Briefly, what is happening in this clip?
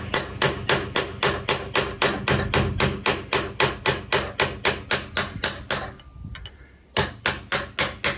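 Hammer blows on a steel rod driving the stuck remains of an old wooden handle out of a throwing-axe head clamped in a bench vise.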